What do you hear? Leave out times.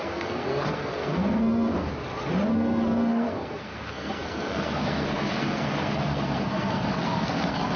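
Outboard motors on bass boats running in gear as the boats are powered onto their trailers, props churning the water into a steady wash under a steady engine hum.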